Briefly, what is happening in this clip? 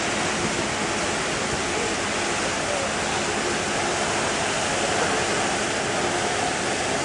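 Steady rushing of seawater churned up by the ferry's propellers as the ship pulls away from the quay.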